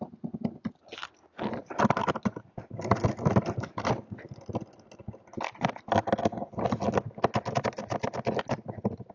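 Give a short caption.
Hands and tools working at the old rooftop TV antenna's plastic housing to take it apart: irregular clicks, scrapes and crunches.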